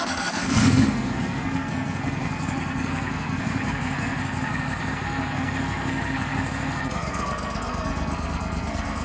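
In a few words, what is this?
sawmill engine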